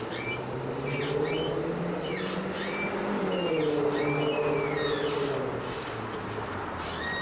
наб. Лейтенанта Шмидта, Санкт-Петербург, Россия - June 3, 2019, the Neva River
Sankt-Peterburg, Russia, 3 June 2019